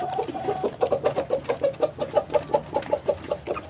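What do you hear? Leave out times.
Desi chickens clucking and calling again and again.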